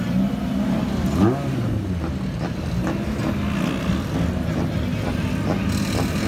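British Touring Car Championship race cars' 2-litre turbocharged four-cylinder engines running as the cars drive past one after another, their engine notes rising and falling with the throttle.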